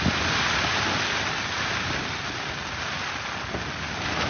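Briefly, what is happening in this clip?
Heavy rain falling on a tent, a steady hiss of drops on the fabric.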